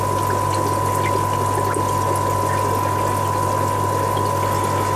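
Aquarium filtration running: steady trickling, splashing water over a steady low hum and a thin high whine.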